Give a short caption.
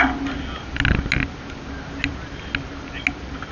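Sharp clicks and taps at irregular intervals over a steady low hum.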